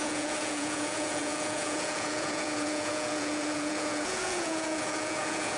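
Countertop blender motor running loud and steady at speed, blending a kefir smoothie with frozen berries and banana; its steady whine steps up slightly in pitch about three and a half seconds in.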